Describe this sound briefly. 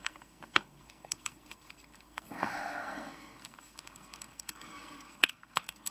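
Small metal clicks and taps from a screwdriver working the grub screw and top screw out of a brass padlock body, with the lock being handled and parts set down.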